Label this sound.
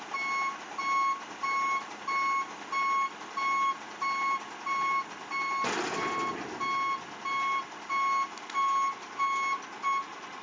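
reversing alarm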